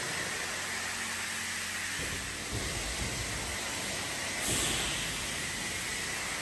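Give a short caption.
Self-serve car wash pressure-washer wand spraying water onto a car's body: a steady hiss of spray.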